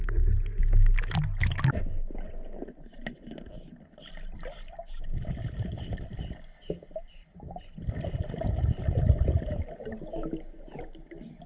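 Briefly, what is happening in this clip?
Water sloshing and wind buffeting against a camera held at the water's surface, in uneven rumbling swells.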